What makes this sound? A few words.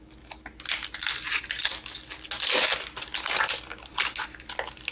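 card pack wrapper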